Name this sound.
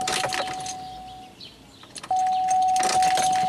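car warning chime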